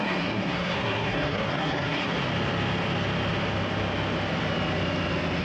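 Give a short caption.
Triumph motorcycle running at road speed: a steady engine note under heavy wind and road noise.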